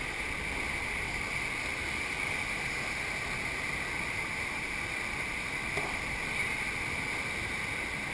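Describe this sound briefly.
Steady rush of water pumped over a sheet-wave surf machine's riding surface, running evenly throughout.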